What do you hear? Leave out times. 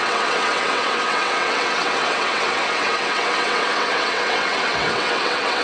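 Metal lathe running with its chuck spinning.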